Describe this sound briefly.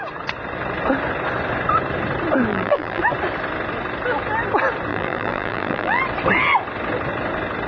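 A steady rush of churning river water and engine noise as a jeep wades through deep water.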